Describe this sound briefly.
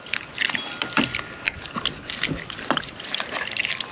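A plastic spoon stirring thick, creamy soup in a slow cooker, the soup sloshing softly, with several sharp clicks as the spoon knocks against the pot.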